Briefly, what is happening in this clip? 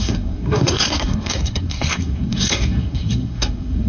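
Tarot cards being handled and shuffled: a run of short, crisp rustles and snaps at irregular spacing.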